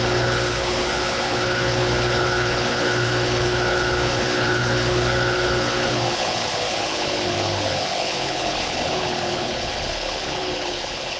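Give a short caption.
Belt sander running on a cast iron part, with several stretches of grinding hiss each time the part is pressed to the belt.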